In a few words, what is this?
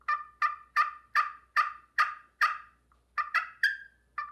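turkey call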